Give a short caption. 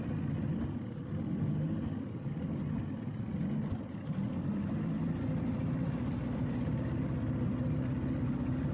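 Small outboard motor running steadily, pushing a boat under way.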